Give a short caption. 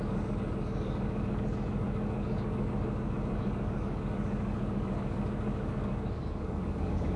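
Narrowboat's diesel engine running steadily at cruising speed, a low, evenly pulsing note.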